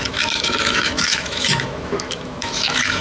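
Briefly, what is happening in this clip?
Metal spoon scraping and clinking against a ceramic bowl, stirring oatmeal with milk until smooth.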